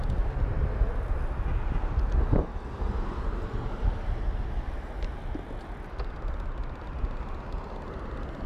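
Wind rush buffeting a handlebar-mounted action camera's microphone as a bicycle rides along a street, mixed with road and passing-car noise. A brief sharp sound comes about two and a half seconds in, after which the wind noise eases slightly.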